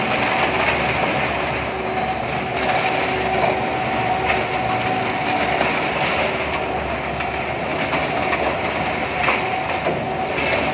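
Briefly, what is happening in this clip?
Reversible drum mixer running, its rotating drum discharging a dry, crumbly mix in a steady rattling pour onto a heap over a constant machine hum. A few sharp knocks stand out.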